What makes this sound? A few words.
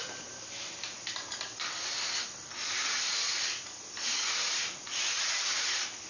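cordless drill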